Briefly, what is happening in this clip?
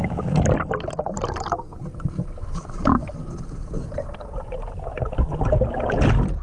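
Muffled underwater sound of a river picked up by a submerged camera: a dense low rumble and gurgle of moving water.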